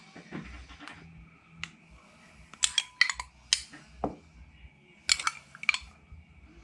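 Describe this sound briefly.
A utensil clinking against a glass jar as apple sauce is spooned out and served.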